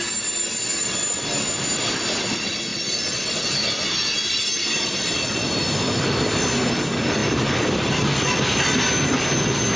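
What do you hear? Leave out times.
Freight train of tank cars rolling past close by on a curve, the wheel flanges squealing against the rail in several steady high pitches.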